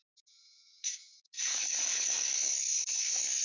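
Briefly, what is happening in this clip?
Parting tool plunging straight into a spinning wooden spindle on a Shopsmith lathe.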